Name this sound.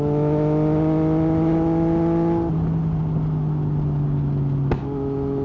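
motorcycle engine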